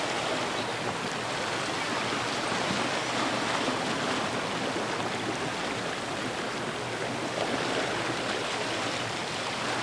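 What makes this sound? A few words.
ambient noise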